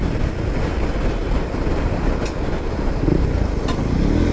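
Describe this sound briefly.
KTM Duke 390's single-cylinder engine pulling hard through its stock exhaust, heard from the saddle.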